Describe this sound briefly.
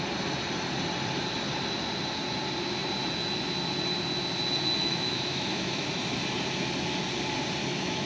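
Boeing 787 airliner's jet engines running at taxi power as it rolls past.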